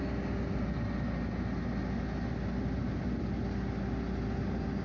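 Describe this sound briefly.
Terex mobile crane's diesel engine idling with a few light knocks.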